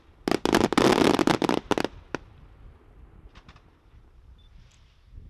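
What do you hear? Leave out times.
Aerial fireworks display.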